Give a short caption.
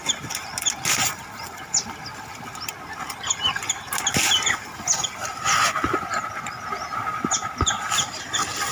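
Small birds chirping faintly and intermittently, with a few brief rustles of leaves and stems as the basil bush is handled.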